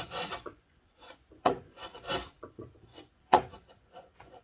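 Low-angle block plane set very shallow, taking short cuts across the end grain of a dovetail pin: about six separate scraping strokes, several starting with a sharp click as the blade bites.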